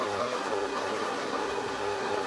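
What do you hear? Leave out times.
Milling machine spindle running as it cuts and drills a metal nut, a steady machine sound with a few steady tones.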